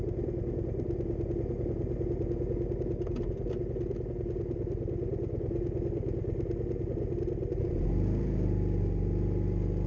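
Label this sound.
motorcycle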